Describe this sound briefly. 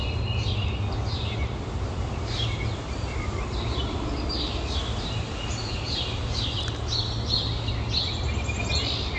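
Several songbirds calling and singing, with short high chirps and brief trills repeating throughout, over a steady low rumble.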